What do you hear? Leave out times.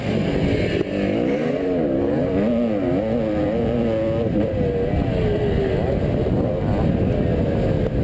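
Motocross bike's engine, close up from the rider's helmet, being raced hard: its pitch climbs and drops again and again as the rider accelerates, shifts and backs off through the turns.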